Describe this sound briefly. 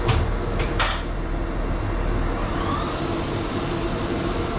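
Steady mechanical drone of elevator machine-room equipment.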